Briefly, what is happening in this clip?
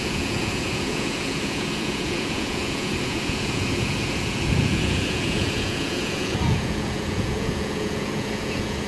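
Outdoor street ambience.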